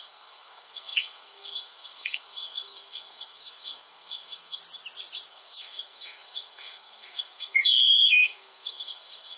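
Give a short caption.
Small songbirds chirping and calling.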